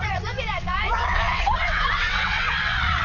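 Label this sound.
voices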